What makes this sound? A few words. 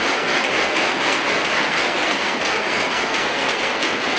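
applause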